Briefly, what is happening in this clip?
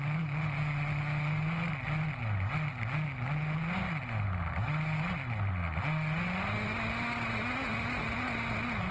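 HPI Baja 5B 1/5-scale RC buggy's two-stroke petrol engine, heard close up from on board, revving up and down over and over as the throttle is worked.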